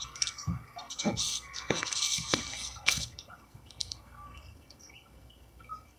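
Soft clicks and taps from a hand working close to the microphone, about five of them over the first three seconds with some light rustling, then only faint small noises.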